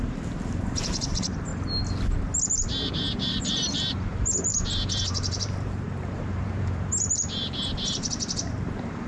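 Chickadees calling chick-a-dee-dee-dee about four times: each call a few short high notes followed by a quick run of lower repeated notes.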